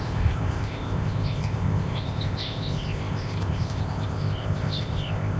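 Dry straw mulch rustling and crunching as gloved hands push it around the base of a plant. Birds chirp in short calls throughout, over a steady low hum.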